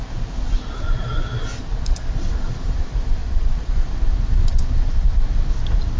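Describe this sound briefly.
A few faint, sharp clicks, some in quick pairs, scattered over a low, steady background hum.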